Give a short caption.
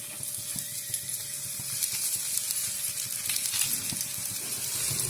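Onion paratha frying in ghee on a hot tawa, a steady sizzle, with three sharp clicks of a steel spoon against the pan.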